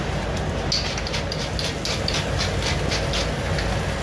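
Zucchini sizzling in avocado oil in a pan, with a run of light, quick ticks, about four or five a second, from about a second in as it is seasoned.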